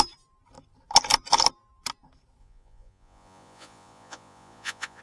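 A single sharp crack as a BSA Super10 .22 pre-charged air rifle fires, followed about a second later by a quick run of sharp mechanical clicks and one more click shortly after. About three seconds in the steady background noise drops away, leaving a faint hiss and a few small ticks.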